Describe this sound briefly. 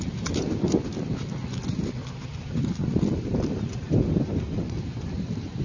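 A horse cantering on grass.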